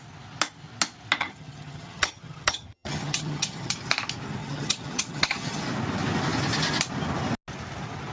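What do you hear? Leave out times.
Hand hammer striking red-hot rebar on an anvil.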